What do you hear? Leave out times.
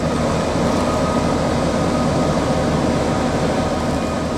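Liebherr LR11000 crawler crane's diesel engine running steadily, with a constant whine over the rumble.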